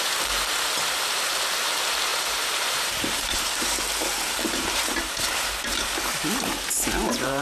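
A black spatula stirring and scraping through chunks of raw potato, carrot, onion and green beans with seared beef in a cooker's inner pot: irregular knocks and scrapes starting about three seconds in, over a steady hiss. A short spoken word near the end.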